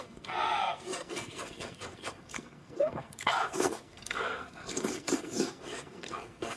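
Close-miked mouth sounds of someone chewing meat: wet smacking and clicking, with breaths in between, in uneven bursts.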